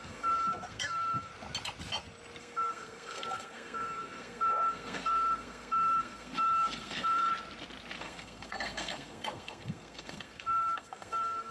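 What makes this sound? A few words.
reversing alarm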